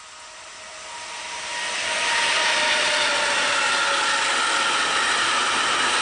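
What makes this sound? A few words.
freight train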